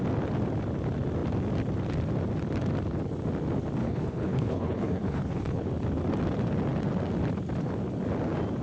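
Wind buffeting the microphone on a moving motorcycle: a loud, steady rumble with the bike's running noise mixed underneath.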